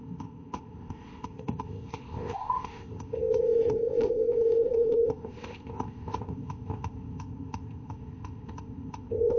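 Outgoing call's ringback tone heard through a mobile phone's speaker: a steady tone in two rings of about two seconds each, the second starting about four seconds after the first ends, as the call rings unanswered. A short rising blip comes just before the first ring.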